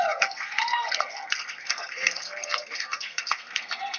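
A tenor's held final sung note falls away about half a second in, and the audience claps with scattered shouts and voices.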